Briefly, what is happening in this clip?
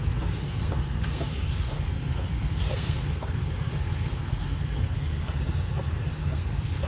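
Insects droning in two steady high-pitched tones, over a low rumble, with scattered light clicks and rustles of dry leaves.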